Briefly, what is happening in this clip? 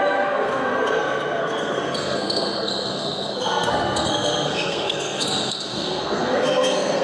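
Handball bouncing on a sports-hall floor during play, with players calling out, all echoing in a large hall.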